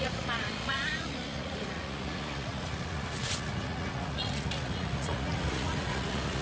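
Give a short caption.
Busy street-market ambience: a steady low rumble of motorbike and road traffic.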